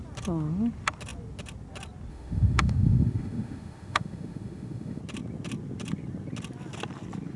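Camera shutter clicks, about a dozen, fired irregularly, with a brief low rumble about two and a half seconds in.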